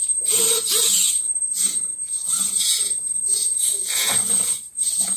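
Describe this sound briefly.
Servo motors of a 3D-printed robotic hand whirring in short, irregular bursts as its fingers open and close.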